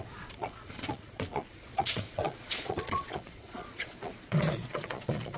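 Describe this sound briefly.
Metal cookware clinking and knocking: a ladle tapping and scraping in a cooking pot and metal bowl.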